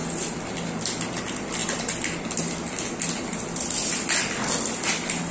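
Plastic ice cream wrappers crinkling and crackling in short, irregular bursts as they are torn and peeled open, mixed with the mouth sounds of ice cream being eaten.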